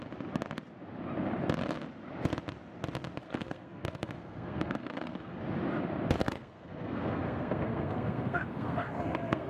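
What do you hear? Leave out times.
Fireworks display.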